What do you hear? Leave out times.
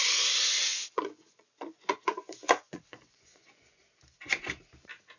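Handling noise from moving heavy resin statue parts and packaging.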